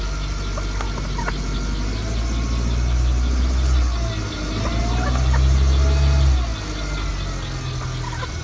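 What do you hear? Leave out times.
A wild turkey pecking at a car door, over a steady low rumble, with a few faint gliding calls.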